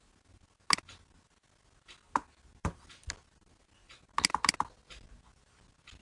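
Computer mouse clicking: single sharp clicks about half a second to a second apart, then a quick run of several clicks about four and a half seconds in.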